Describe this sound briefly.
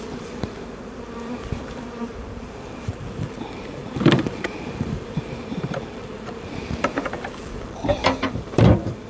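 Honey bees buzzing steadily around an open hive box.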